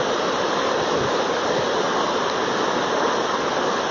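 Steady faint hiss of background noise with no distinct event.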